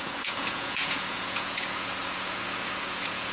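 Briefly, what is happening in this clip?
Sharp plastic clicks as small wire-harness clips are pried and snapped loose from the plastic cover of a Ford EV battery module.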